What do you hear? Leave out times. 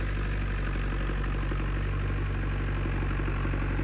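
IHC 844 AS tractor's four-cylinder diesel engine running steadily, pulling a grassland roller over a meadow. It draws closer and grows gradually louder.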